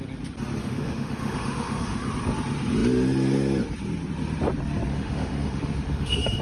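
Kawasaki Z900's inline-four engine running through an SC-Project aftermarket exhaust at low speed. It gives a short rev blip about three seconds in, and two short sharp cracks follow later.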